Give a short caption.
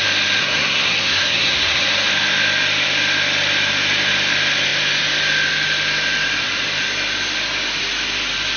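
A Rudolf Kleinhenz six-saw cross-cut saw line running steadily, its electric drives and chain conveyors giving a continuous mechanical hum with a faint high whine.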